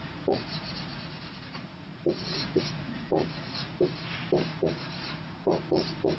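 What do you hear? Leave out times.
Dry-erase marker writing on a whiteboard: a faint, uneven series of short taps as the marker touches down for each stroke, with light scratching between them.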